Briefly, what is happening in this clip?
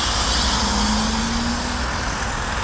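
Street traffic noise.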